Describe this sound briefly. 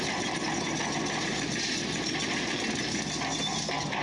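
Hydraulic excavator's diesel engine working under load, with metallic clinking and scraping from the digging.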